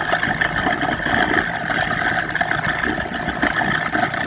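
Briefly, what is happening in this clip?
Electric hand mixer running steadily on low speed, its beaters whirring through batter in a bowl, with beaters that are still hitting each other a little after being reseated.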